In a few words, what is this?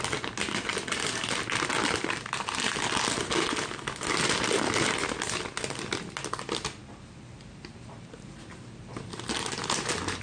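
plastic bag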